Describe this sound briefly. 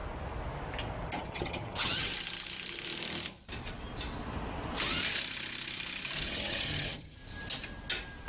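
Cordless impact gun running in two bursts.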